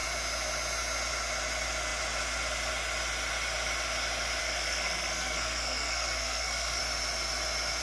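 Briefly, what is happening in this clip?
Handheld heat gun running steadily, its fan blowing a constant hiss with a faint steady whine.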